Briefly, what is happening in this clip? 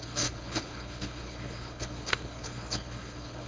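Steady high-pitched insect chorus.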